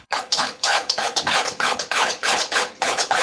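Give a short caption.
Hands mixing wet herbal henna paste in an iron bowl.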